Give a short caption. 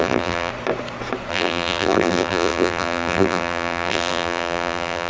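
Handling noise of the recording device.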